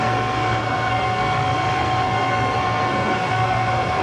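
Steady whir of the cooling fans in a running server rack and its APC Smart-UPS, with several fixed whining tones over a low hum.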